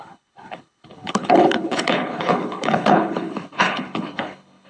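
Handling noise: a hand knocking and rubbing on the phone right over its microphone, a quick run of sharp thunks and scrapes.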